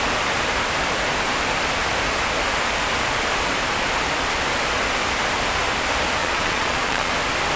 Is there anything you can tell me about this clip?
Soundscapes > Urban
WATRFall Dam with waterfall next to a water treatment facility, Lyckeby, Sweden
Recorded 18:21 08/04/25 Standing on a viewing point next to a waterfall going over a dam. This river infrastructure works as a power supply, a water source for a nearby water treatment building, and it even has a long ramp along a hill which allows fish to travel up the stream. The sound is mostly just the water cascading down, but sometimes there’s some faint traffic and bird sounds. Zoom H5 recorder, track length cut otherwise unedited.
Flow, Lyckeby, Waterfall